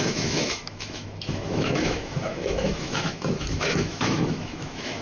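Cardboard shipping box being opened by hand: cardboard and packing tape scraping and rustling, with a few short, sharp scrapes spread through.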